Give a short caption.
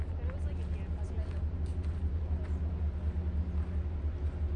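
Shuttle bus engine running with a steady low hum, with faint voices in the background.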